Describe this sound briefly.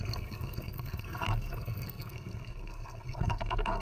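Scuba diver breathing through a regulator underwater.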